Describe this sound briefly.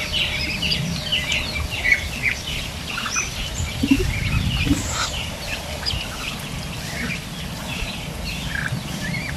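A flock of Muscovy ducks feeding, giving a steady scatter of short, high, falling chirps and peeps.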